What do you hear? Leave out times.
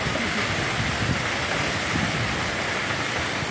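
Waterfall crashing onto rocks: a steady, unbroken rush of falling water.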